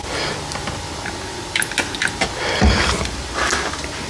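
Light handling noise: a few scattered short clicks and one dull thump a little before three seconds in, over low room noise.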